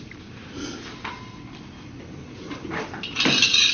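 A metal spoon scraping and clinking in a ceramic bowl of salt and copper carbonate mixture, loudest near the end, with a faint clink about a second in.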